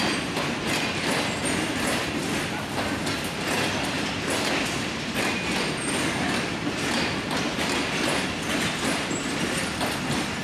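Pakistan Railways passenger coaches rolling past, their wheels clacking over the rail joints in a continuous run of irregular clicks over a steady rumble.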